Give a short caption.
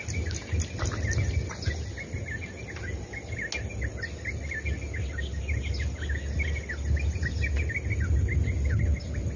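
Marsh wildlife at dusk: insects droning steadily at a high pitch.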